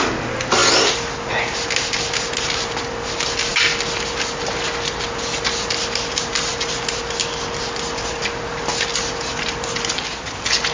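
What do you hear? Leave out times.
Microfiber drying towels rubbing and wiping over wet car paint.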